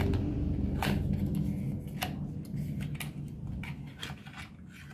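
Cardboard packaging and a small plastic USB charger being handled: a few light clicks and scrapes, over a low hum that fades away in the first couple of seconds.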